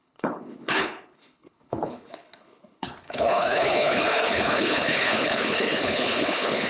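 A few short knocks and scrapes as butter cubes are added with a spatula, then an electric hand mixer starts about three seconds in and runs steadily, its beaters whipping the butter into Italian meringue for buttercream.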